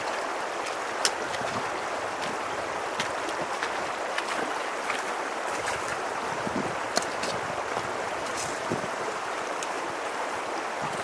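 Steady rushing of the shallow, silty Paria River's flowing water, with scattered short clicks; it fades out near the end.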